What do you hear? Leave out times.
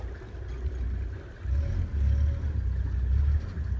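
A vehicle making a rough river crossing: a steady low rumble with irregular knocks and bumps, and wind on the microphone.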